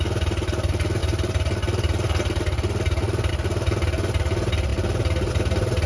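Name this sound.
motorcycle engine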